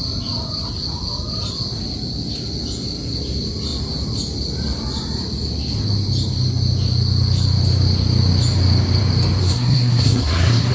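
A steady, high-pitched insect drone, one continuous tone that does not let up. About halfway through, a low hum comes in underneath it and grows a little louder.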